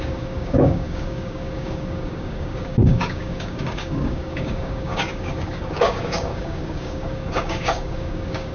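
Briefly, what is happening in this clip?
Scattered knocks and thuds of objects being handled and set down on a tabletop.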